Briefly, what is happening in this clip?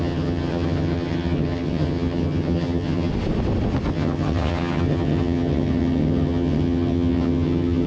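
Wind rushing over the microphone at highway speed on a sport motorcycle, with the bike's engine running steadily underneath.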